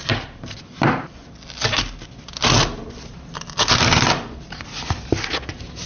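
Cardboard Apple Card folder being handled and opened: two sharp taps, then several rustling scrapes and tearing of card and paper as the flaps are pulled apart.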